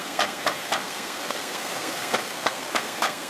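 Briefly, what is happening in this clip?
A large three-tined metal fork stabbed again and again into raw chicken thigh.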